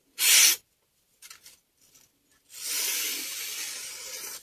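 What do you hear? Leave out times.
Freshly sharpened Kai Shun Gold chef knife slicing through a glossy magazine page held in the air, a test of the edge's sharpness.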